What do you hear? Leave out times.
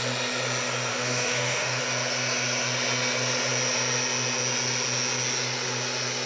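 STIHL backpack mist blowers' two-stroke engines running steadily while spraying herbicide on grass: a loud, even engine drone with a high whine over it and a slow regular throb in the hum.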